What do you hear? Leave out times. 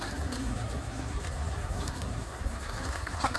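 Water splashing and trickling as a crowd of alligators jostles at the surface for food pellets, with scattered small splashes over a low steady rumble.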